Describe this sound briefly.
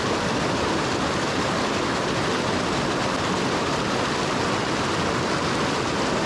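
Mountain stream rushing over rocks.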